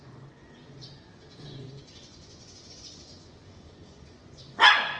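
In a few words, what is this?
dog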